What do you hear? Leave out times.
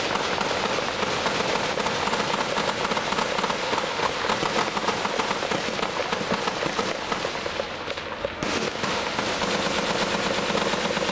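Sustained automatic gunfire in a night firefight.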